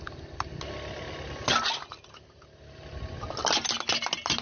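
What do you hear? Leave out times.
Plastic cups and bottles cracking, popping and squelching one after another as a car tyre rolls over them, over the low rumble of the car running.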